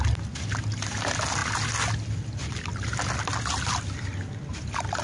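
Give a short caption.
Sand-cement chunks crumbling in hands into a basin of water: gritty crackling, trickling and sloshing as the wet grit is squeezed and stirred.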